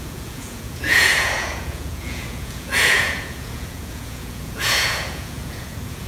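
A woman breathing out hard four times, about every two seconds, once on each rise from a banded bodyweight squat.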